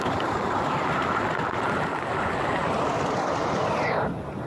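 Hurricane wind and heavy rain near the storm's peak, blowing in a steady rush with a few sharp ticks in the first two seconds. The wind eases briefly about four seconds in.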